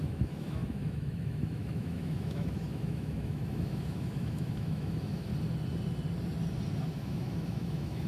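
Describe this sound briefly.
Steady cabin noise inside the cockpit of a Cessna Citation XLS business jet on approach: a constant low rumble of airflow and its twin turbofan engines, without change.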